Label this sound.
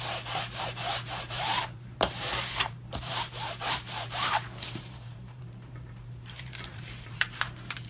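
canvas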